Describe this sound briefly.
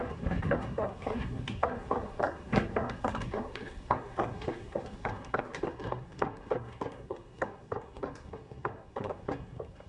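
Wooden gearing of a water mill turning.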